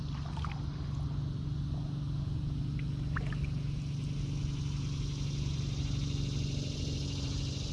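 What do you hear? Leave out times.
Kayak paddling on calm water: a few light drips and trickles from the paddle over a steady low hum.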